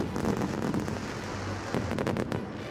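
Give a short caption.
Fireworks going off: a dense, continuous run of bangs and crackles.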